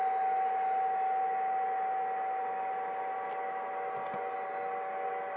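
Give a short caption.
Lionel F3 model diesel locomotive set running on the layout: a steady, high-pitched whine with several overtones, holding one pitch.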